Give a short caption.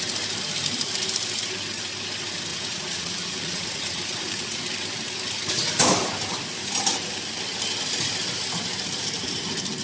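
Paper straw group packing machine running steadily as it wraps bundles of straws in film.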